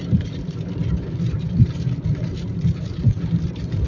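Road noise inside a moving car on a wet highway: a steady low rumble of engine and tyres on wet asphalt. The windscreen wipers sweep with a soft thump about every one and a half seconds.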